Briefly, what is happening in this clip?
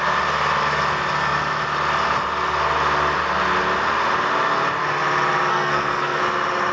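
Detroit Diesel engine of an Al-Jon 400 logger/baler running steadily under the grapple boom's work, with a steady high whine over the engine note.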